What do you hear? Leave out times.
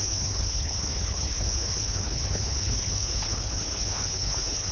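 Steady high-pitched insect chorus in woodland, over a low rumble.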